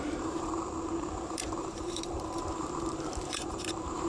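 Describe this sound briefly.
Mountain bike rattling and clicking over rough trail ground, with several sharp metallic clicks over a steady hum.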